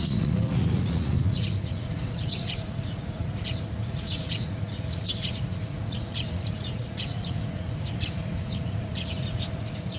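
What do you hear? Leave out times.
Night nature ambience of a steady high insect trill and scattered short bird chirps over a low rumble.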